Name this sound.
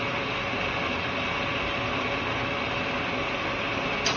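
lathe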